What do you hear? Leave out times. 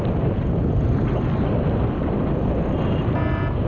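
Motorcycle engine running with wind and wet-road noise on the rider's camera while riding in traffic, with a few short horn beeps.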